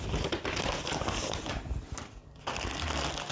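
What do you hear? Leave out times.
Clear plastic bag crinkling as it is handled and opened; inside are small sealed bags of square acrylic diamond-painting drills.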